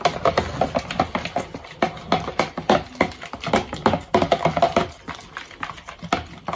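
Beef stock being stirred in a plastic measuring jug: a utensil makes quick, irregular clicks as it knocks against the sides of the jug.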